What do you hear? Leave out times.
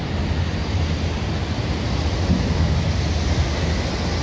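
Steady outdoor street noise: a continuous rush of traffic and wind on a phone's microphone.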